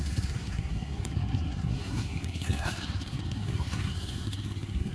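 Small splashes and gurgling of shallow water as hands feel around inside bamboo polo fish traps pressed into the water, over a steady low rumble.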